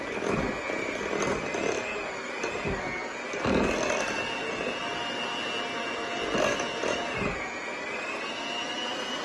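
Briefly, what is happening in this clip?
Electric hand mixer running with its beaters in thick powdered-sugar strawberry frosting in a glass measuring bowl.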